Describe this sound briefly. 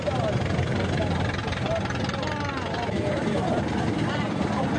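A vehicle engine running steadily, with people talking over it.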